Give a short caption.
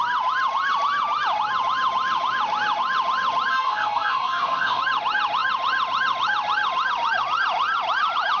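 Several emergency-vehicle sirens sounding at once, loud and overlapping.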